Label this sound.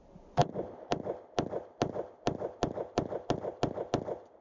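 pistol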